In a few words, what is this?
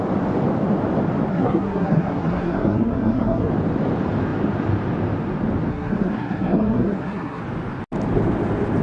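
thunderstorm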